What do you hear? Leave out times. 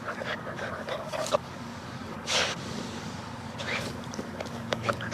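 A Jack Russell terrier panting hard.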